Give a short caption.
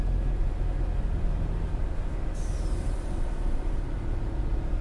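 Scania R410 truck's 13-litre six-cylinder diesel running under way, with a steady low drone of engine and road noise.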